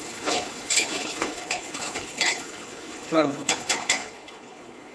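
A spoon stirring food inside a pressure cooker, scraping and clinking against the metal pot in uneven strokes over a low frying sizzle. A short falling squeal about three seconds in.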